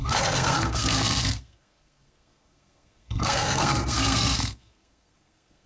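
Recorded lion roaring twice, each roar about a second and a half long, with a pause of under two seconds between them.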